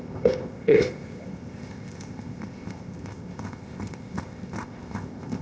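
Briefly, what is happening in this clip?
Boiled, peeled taro pieces tumbling and knocking softly inside a ceramic bowl as it is shaken to coat them with salt, a quick patter of small knocks.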